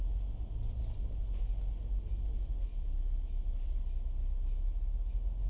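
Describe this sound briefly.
Steady low rumble of a moving Volvo B9TL double-decker bus, heard from inside: diesel engine and road drone with a fainter hiss above it.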